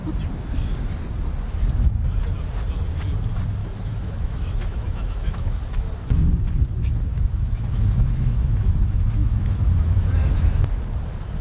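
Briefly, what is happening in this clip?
Wind buffeting the microphone: a loud low rumble that swells and eases without a break.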